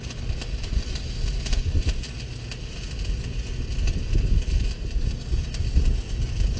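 Electric arc welding a steel plate seam: a steady, dense crackling sizzle from the arc, with a low engine rumble running underneath.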